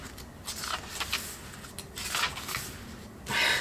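Paper pages of a small Moleskine sketchbook being turned by hand: a few short rustles and swishes, the longest and loudest near the end.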